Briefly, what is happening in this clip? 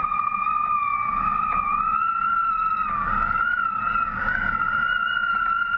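A steady whistling tone, wavering slightly in pitch, over wind rushing on the microphone of a camera carried aloft on a kite: wind whistling over the camera and the kite's lines.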